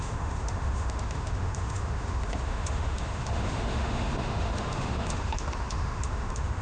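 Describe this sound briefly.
European hedgehog chewing and smacking soft meaty food close up: an irregular run of small wet clicks and lip smacks, over a steady low rumble.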